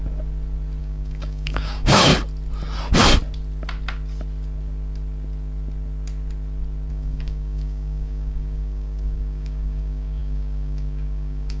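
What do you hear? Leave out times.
A wooden stick scraping crumbled coating off a circuit board, faint scratchy ticks over a steady low hum. Three short, loud bursts of breathy noise break in.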